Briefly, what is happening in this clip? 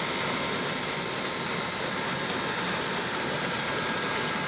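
Three Shay geared steam locomotives working hard together, their rapid exhaust blending into a dense steady roar that grows louder as they draw near and pass close by.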